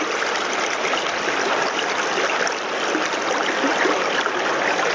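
Stream water rushing steadily, with the current running through a landing net held in it.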